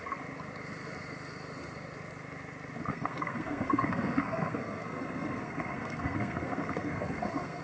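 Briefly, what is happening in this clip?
Scuba regulator breathing underwater.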